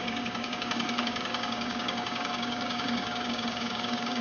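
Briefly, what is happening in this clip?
Power drill boring a 1-inch hole through a wooden frame member.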